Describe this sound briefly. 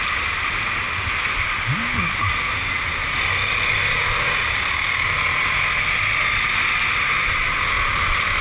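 Steady wind and road noise on a camera carried on a moving bicycle, with a few sharp knocks.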